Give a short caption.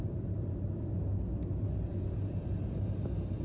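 Steady low rumble of road and tyre noise inside a car cruising at motorway speed.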